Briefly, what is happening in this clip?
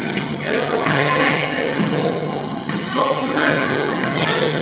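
A basketball bouncing on a hardwood gym floor, with shouting voices echoing in the large gym.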